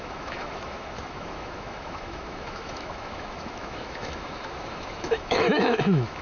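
Shallow rocky stream running steadily around the feet. About five and a half seconds in, a person clears their throat loudly for under a second.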